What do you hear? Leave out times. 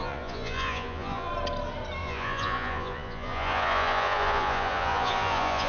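Live basketball game sound in a gym: a ball bouncing on the hardwood court amid the voices of players and spectators.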